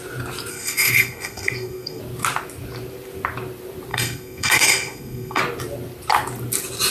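Chewing fries and chicken wings, with scattered short mouth clicks and crackles, the loudest a sharp crackle about four seconds in.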